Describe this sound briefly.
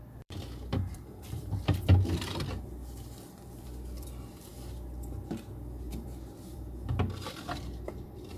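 Scattered soft knocks, taps and rubbing as small things are handled on a countertop and on a glass refrigerator shelf, over a low steady hum.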